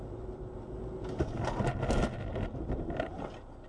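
Car cabin road noise with a faint steady hum, then from about a second and a half in a cluster of bangs and crunches over some two seconds as the car collides with another car.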